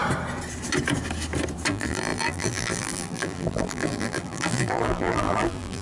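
Clear plastic protective shield being prised and popped off an electrical terminal bus: many small plastic clicks with rubbing and scraping as the cover is worked loose.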